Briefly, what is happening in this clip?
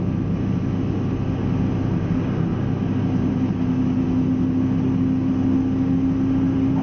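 PESA ATR 220 diesel railcar running along the line, heard from the driver's cab: a steady engine drone over rail noise.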